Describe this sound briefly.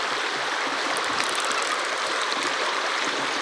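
Shallow river flowing fast over a rocky riffle, a steady rush of running water close to the microphone.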